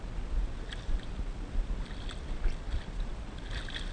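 Albino catfish on a fishing line thrashing and splashing at the surface of shallow water. It comes as a few short splashes, the biggest near the end.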